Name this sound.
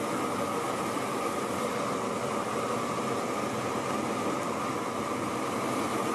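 gas burner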